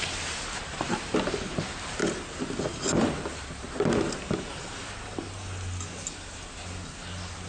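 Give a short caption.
Scattered clicks and knocks of hard plastic car-mirror parts and hand tools being handled and set down on a plastic tool-cart tray, with a few louder clatters of parts being moved.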